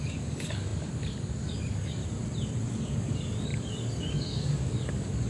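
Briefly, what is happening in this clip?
Small birds chirping repeatedly in short, high, falling notes over a steady low rumble of outdoor background noise.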